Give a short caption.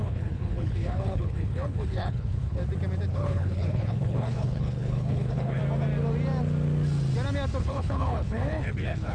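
Several off-road side-by-side UTV engines idling in a loud, steady low drone, with voices chattering over them.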